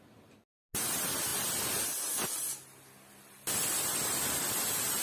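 Pressure cooker whistling twice: steam hisses out of the weight valve in two loud bursts of about two seconds each, the first starting about a second in and the second carrying a high whistle tone. It is the cooker venting at full pressure, the whistles that are counted while pressure-boiling mutton leg pieces.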